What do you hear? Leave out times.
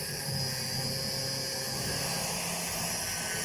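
Angle grinder grinding metal: the disc runs against the workpiece with a steady hiss that holds evenly throughout.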